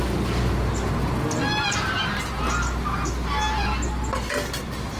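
Domestic fowl honking a few times, first about two seconds in and again more briefly a second or so later, over a steady low hum. A single sharp knock comes near the end.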